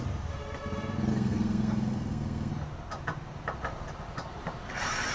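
12-volt cordless drill (BLISS J1Z-FJ-10) running with its bit in a wooden pallet plank, drilling a hole: a brief spin-up, then a steady motor whine for about two seconds, followed by a few sharp clicks.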